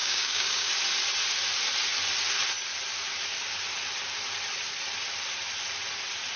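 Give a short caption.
Diced chicken sizzling in oil in a non-stick frying pan while being stirred.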